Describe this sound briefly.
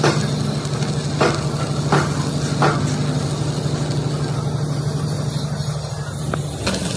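Metal fabrication workshop noise.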